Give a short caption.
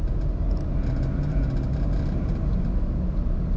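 A car driving, with steady engine and road rumble and a constant low hum.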